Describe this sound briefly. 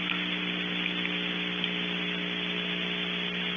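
Steady electrical hum and hiss from a nest-cam microphone.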